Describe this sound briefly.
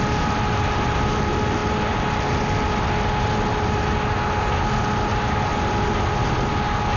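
Motor and propeller of an RC model airplane heard from its onboard camera, humming at one steady pitch with the throttle held constant, over heavy wind rush on the microphone.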